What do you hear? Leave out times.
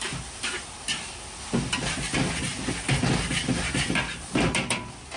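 Fried rice stir-frying in a black iron wok: a steady sizzle, with a metal ladle scraping and clattering against the wok in three spells of fast stirring and tossing, each with a low rumble.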